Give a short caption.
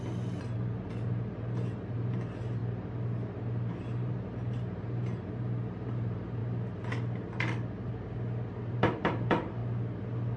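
Rolled-ice-cream cold plate's refrigeration unit humming steadily with a slight regular pulse. Metal spatulas tap on the steel plate.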